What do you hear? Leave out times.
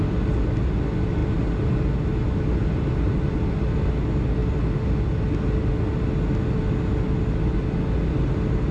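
Boeing 757 cabin noise during the descent on approach.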